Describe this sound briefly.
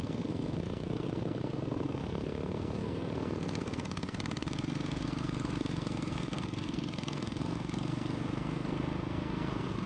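Motorcycle engine running steadily while riding along a road.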